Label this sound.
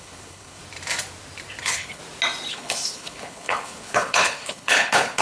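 mallet and chisel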